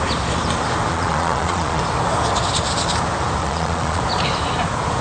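Outdoor ambience: a steady hiss over a low rumble, with a few faint bird chirps and a brief patch of light clicks about two and a half seconds in.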